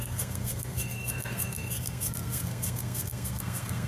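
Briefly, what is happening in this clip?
Thinning shears snipping through a cocker spaniel's neck coat.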